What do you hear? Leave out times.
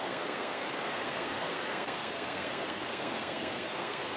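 Steady rushing of flowing water, with a few short, sharp clicks and knocks scattered through it.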